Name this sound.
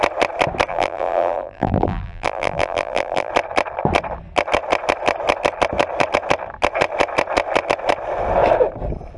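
paintball marker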